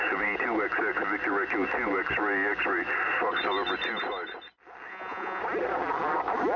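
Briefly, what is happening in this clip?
Single-sideband receiver audio from an Elecraft K3 transceiver being tuned across the 2-metre band: steady band hiss with garbled, off-tune sideband voices.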